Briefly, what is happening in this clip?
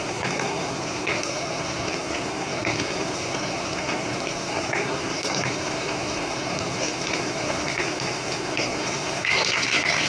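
Chicken wings shallow-frying in hot oil in a pan: a steady sizzle with scattered pops over the hum of an induction cooktop.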